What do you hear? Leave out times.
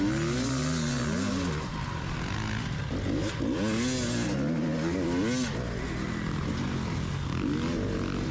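Enduro dirt bike engine revving up and down over and over as it is ridden hard through sand.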